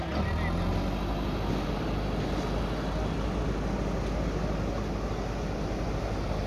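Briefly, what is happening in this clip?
Diesel engines of a JCB backhoe loader and a farm tractor running with a steady low drone.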